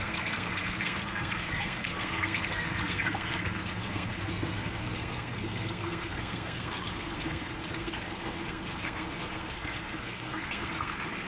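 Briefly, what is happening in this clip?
Water running steadily into an aquarium with small drips and splashes, as the tank is refilled during a water change.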